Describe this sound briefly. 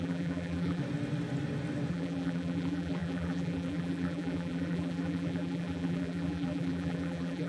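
Steady low whirring hum in a kitchen where a large steel pot of chicken broth is boiling on a gas stove.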